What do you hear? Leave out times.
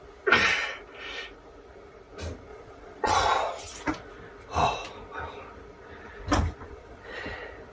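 A man breathing hard with exertion while curling an X3 resistance-band bar.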